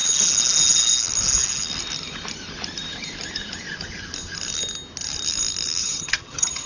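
Spinning reel being cranked hard as a hooked bass is fought, its rotor and gears whirring with a steady high whine, loudest at the start. From about one and a half seconds in come scattered clicks and rubbing.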